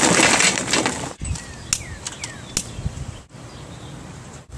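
Charcoal briquettes clattering into a metal chimney starter; the clatter cuts off abruptly about one and a half seconds in. Then faint bird chirps and two sharp clicks about a second apart.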